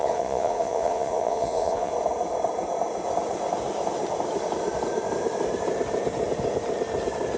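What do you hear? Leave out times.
Radio-controlled model truck's electric motor and gearbox whirring steadily with a rattle as it crawls through tall grass.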